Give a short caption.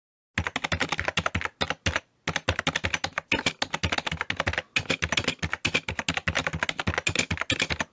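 Typing on a keyboard: fast runs of sharp key clicks broken by short pauses.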